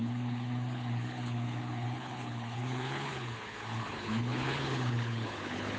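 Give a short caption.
Toyota FJ Cruiser's 4.0-litre V6 engine revving up and down under load on a steep off-road climb.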